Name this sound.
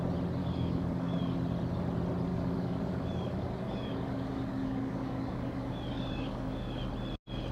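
bird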